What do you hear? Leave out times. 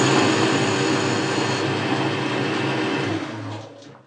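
Boxford lathe running, turning a metal bar with chips coming off the cutting tool.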